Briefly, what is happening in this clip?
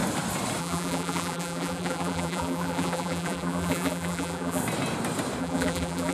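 VL10U electric locomotive passing at the head of a freight train.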